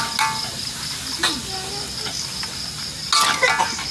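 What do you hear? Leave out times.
Metal spatula scraping and clanking against a steel wok while serving food out of it.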